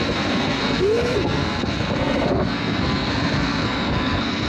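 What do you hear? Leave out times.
BMW G310GS motorcycle being ridden: its single-cylinder engine running steadily under a dense rush of wind and road noise.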